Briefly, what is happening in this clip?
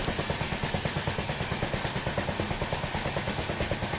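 Indian Railways passenger train running at speed, heard from an open coach door: a dense, steady rush of wheel and track noise.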